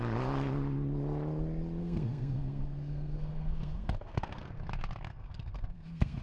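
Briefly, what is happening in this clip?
Mitsubishi Mirage Proto rally car engine accelerating hard. Its pitch climbs and drops back with each gear change, and the exhaust lets off a stream of crackles, pops and bangs.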